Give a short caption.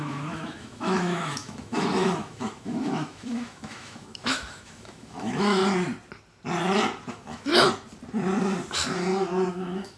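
Two small dogs growling at each other while play-fighting, a run of short growls one after another with the odd yip.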